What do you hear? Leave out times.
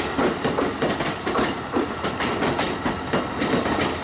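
Amtrak Horizon passenger coaches rolling past at close range: a steady rumble of steel wheels on rail, broken by rapid, irregular clicks as the wheels cross rail joints.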